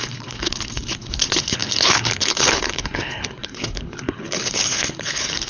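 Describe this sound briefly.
Foil trading card pack wrappers being torn open and crumpled by hand, in irregular crinkling bursts that stop and start, with the cards inside being handled.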